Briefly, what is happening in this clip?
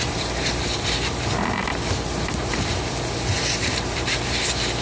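Gloved hands wiping excess gasket sealant off a gasket with a rag on paper towels.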